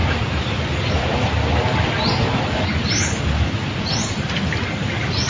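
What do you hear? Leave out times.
A small bird calling.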